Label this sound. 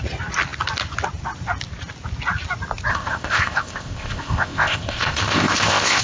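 poultry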